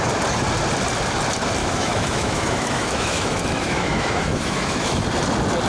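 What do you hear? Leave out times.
Loud, steady rushing noise of wind on the microphone and a motorcycle running at speed alongside racing bullock carts.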